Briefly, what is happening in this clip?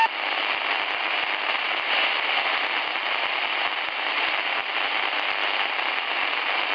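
Tecsun PL-450 shortwave receiver tuned to 2132 kHz, giving steady static hiss with light crackle.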